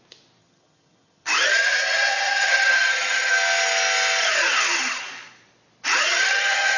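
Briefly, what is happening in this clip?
The four small brushed motors of a Syma X8C/X8W quadcopter, without propellers, spin up sharply to a loud, high, steady whine, wind down with a falling pitch.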